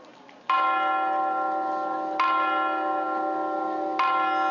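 A large bell tolls three times, about one and three-quarter seconds apart, each stroke ringing on into the next.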